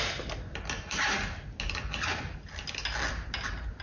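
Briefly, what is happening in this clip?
Wrenches clinking on a motorcycle turn-signal stalk's mounting nut as it is worked loose: irregular light metallic clicks and taps.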